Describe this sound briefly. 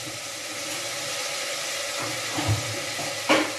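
Pumpkin pieces sizzling in an open aluminium pressure cooker on a gas flame: a steady hiss.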